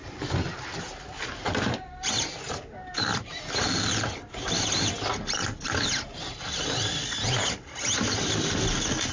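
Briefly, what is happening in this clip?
Axial SCX24 micro RC crawler's small electric motor and gearbox whining in stop-start throttle bursts, the pitch rising and falling.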